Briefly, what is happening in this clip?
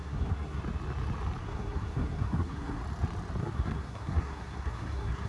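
City road traffic heard from a moving car: a steady rumble of engines and tyres on the road.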